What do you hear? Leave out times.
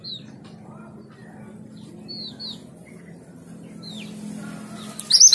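Grey-chinned minivet calling.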